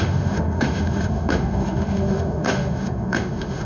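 A deck of tarot cards being shuffled by hand, with five sharp card snaps at uneven intervals over a steady low hum.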